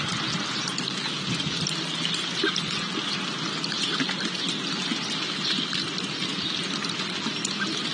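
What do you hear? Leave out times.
Birds pecking and rummaging in seed in a wooden feeding tray: scattered light ticks and rustles.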